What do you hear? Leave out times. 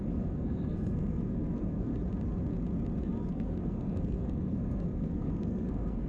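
Steady low rumble inside the cabin of an Airbus A320-200 airliner: the jet engines and airframe running with no change in pitch or level.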